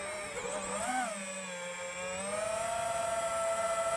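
Skyeliner HD FPV drone's electric motors and propellers spinning up for takeoff: a whine whose pitch rises and wavers with the throttle, then climbs again about halfway through and holds steady.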